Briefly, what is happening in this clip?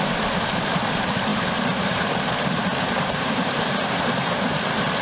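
A small forest river pouring over a submerged log in a foaming cascade: a steady, unbroken rush of falling water.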